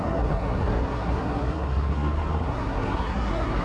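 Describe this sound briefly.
Busy city road traffic heard from a moving bicycle: motor vehicles running and passing close by over a steady low rumble.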